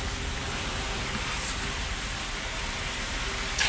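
Steady background hiss and low rumble with no distinct event, and one short click just before the end.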